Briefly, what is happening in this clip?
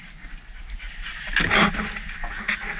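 Water splashing and trickling as a hand stirs through scooped-up grass and muck in a boat's livewell.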